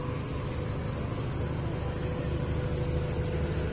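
Outdoor background noise: a steady low rumble with no distinct events, and a faint steady tone that fades out about halfway through.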